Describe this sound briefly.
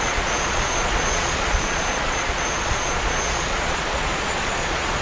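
Outdoor nature ambience: a high, thin insect trill, cricket-like, that drops out briefly a few times, over a steady hiss.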